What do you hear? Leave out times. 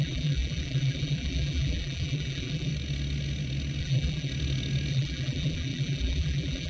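Conner CP3360 four-platter hard drive seeking rapidly at random, a dense rumbly clatter of the head actuator over the steady spindle hum.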